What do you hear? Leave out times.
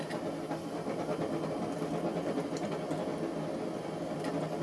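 Propane forge burner running with a steady hiss.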